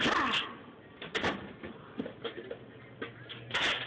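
Power ratchet run in short bursts, backing out bolts on a Ford A4LD transmission case, with sharp metal clicks between the bursts. There is one burst at the start and another near the end.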